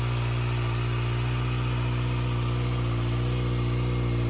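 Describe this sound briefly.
2021 Kawasaki Ninja ZX-6R's inline-four engine idling steadily through an SC-Project aftermarket muffler.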